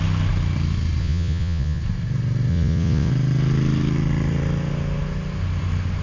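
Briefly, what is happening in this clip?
Yamaha MT-07's parallel-twin engine, fitted with an Akrapovic titanium exhaust, heard from the rider's seat on the move. The engine pitch rises and falls repeatedly as the rider works the throttle and gears through bends.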